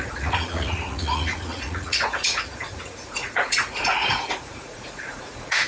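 Handling noises from a glass bottle of lemonade and a plastic bag: a few sharp clicks and taps, the loudest near the end, with some soft rustling.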